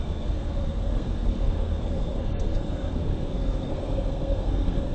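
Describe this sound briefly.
Steady engine and road-noise rumble of a car driving along, heard from inside the cabin, with a faint steady whine over it.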